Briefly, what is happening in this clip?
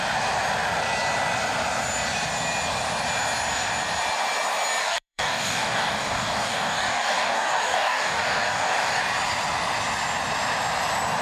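Rolls-Royce Avon turbojet of a BAC Lightning F.6 running steadily on the ground, a loud even jet roar with several high-pitched whines over it. Only one of the two engines is running and there is no afterburner lit.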